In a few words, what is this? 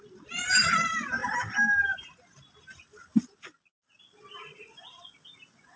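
chicken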